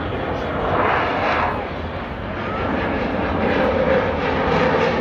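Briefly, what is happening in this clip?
Jet aircraft engine roar as a jet flies past.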